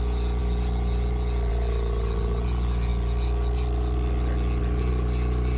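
Boat motor running steadily while trolling, a low even hum with several steady tones in it.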